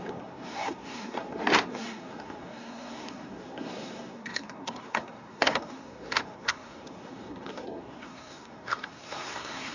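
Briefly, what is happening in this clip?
Scattered clicks, knocks and short scrapes of hands handling an e-bike at its down-tube battery pack, plastic and metal parts knocking and sliding against the frame.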